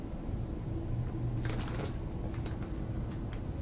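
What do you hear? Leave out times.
Low steady rumble of handheld movement.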